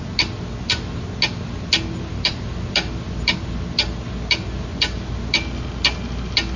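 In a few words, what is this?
clock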